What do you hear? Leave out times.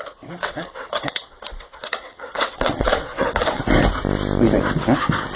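A black Labrador chewing and tossing a hard chew bone.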